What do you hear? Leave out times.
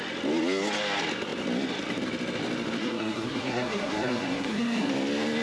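Dirt bike engine heard from on board the bike, revving up and down over and over as the throttle opens and closes, with short drops in loudness between pulls.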